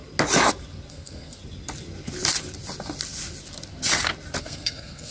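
A handful of short, faint rustles and light knocks, scattered a second or so apart. They come from a kitchen knife cutting a steamed mushroom-chicken nugget dough slab and from the pieces being handled on their plastic and paper liner.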